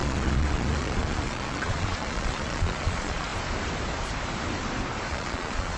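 Steady heavy rain, with a low rumble of thunder at the start that dies away over the first few seconds.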